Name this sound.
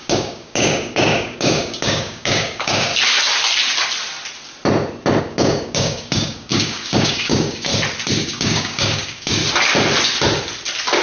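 hammer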